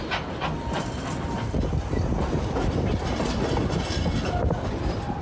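Narrow gauge passenger cars rolling along the track, a steady rumble with irregular clickety-clack knocks from the wheels over rail joints, heavier from about halfway through. A faint thin whine fades out about a second in.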